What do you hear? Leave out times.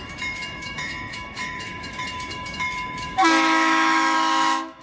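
Diesel locomotive's multi-chime air horn sounding long, long, short, long, the grade-crossing signal, as the train approaches.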